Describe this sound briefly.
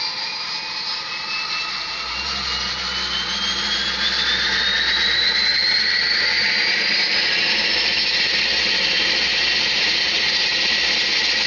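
Cessna Caravan's Pratt & Whitney PT6A turboprop engine spooling up, typical of an engine start.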